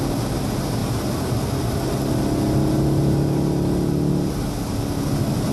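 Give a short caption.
Golf VII R's turbocharged four-cylinder engine heard from inside the cabin at track speed on a wet road. The engine note sinks as the car slows for a corner.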